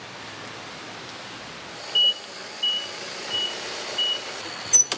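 A truck's reversing alarm beeping four times, evenly spaced about two-thirds of a second apart, over a steady outdoor hiss. A few sharp knocks come near the end.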